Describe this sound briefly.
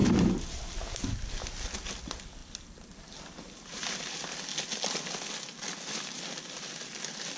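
Plastic bags and wrapping crinkling and rustling with small knocks as parts are unpacked from a cardboard box and handled.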